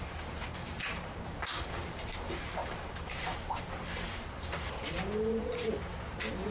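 Racing pigeons cooing in their loft, two rising-and-falling coos near the end, over crickets chirping steadily. Two sharp clacks come about a second and a half and one and a half seconds in.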